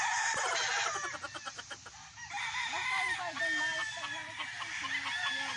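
Chickens calling: clucking in the first couple of seconds, then several gamecock roosters crowing at once, their long calls overlapping at different pitches.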